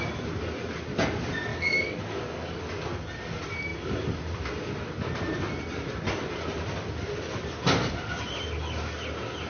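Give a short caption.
Coal train's hopper wagons rolling past: a steady rumble of wheels on rail.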